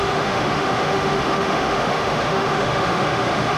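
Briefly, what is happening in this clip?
Steady hum of fans and running equipment in a small workshop: an even hiss with a few faint, constant whining tones and no change throughout.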